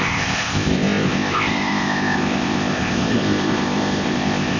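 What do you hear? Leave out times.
Polaris RZR4 side-by-side engine revving as it drives through mud.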